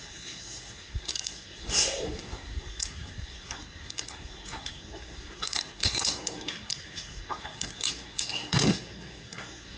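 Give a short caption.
Irregular clicks, taps and rustles of hands working twisted insulated copper wire, with an automatic wire stripper clamping and cutting the wire ends.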